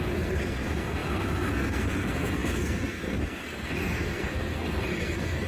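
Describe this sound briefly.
Ethanol tank cars of a freight train rolling past close by: a steady loud rumble of steel wheels on rail, with repeated clicks as the wheels cross the rail joints.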